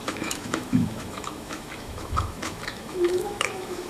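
Close-miked chewing of a mouthful of crab stick salad: a string of small wet clicks and smacks from the mouth, with a brief low hum about three seconds in.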